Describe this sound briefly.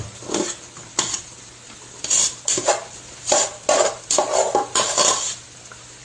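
A spoon clinking, knocking and scraping against a metal cooking pot as cooked sweet rice is spooned into thick, sticky syrup.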